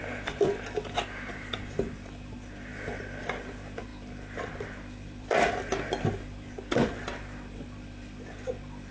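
Small metal trading-card tin handled and pried at by fingers as its tight lid is worked loose: scattered light clicks and taps of nails and lid on the thin tin, with two sharper knocks about five and a half and six and a half seconds in.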